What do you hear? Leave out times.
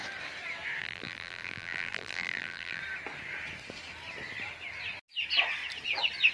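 Chickens clucking and chirping throughout.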